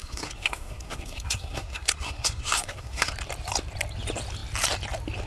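A man chewing with his mouth open, making a rapid, irregular run of wet smacks and clicks as he eats fish and salad by hand.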